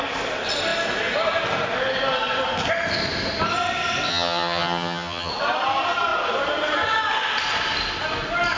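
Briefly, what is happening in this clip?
Futsal being played on a wooden indoor court, the ball kicked and bouncing on the floor with sharp strikes, amid players' shouts and calls that echo around the large hall.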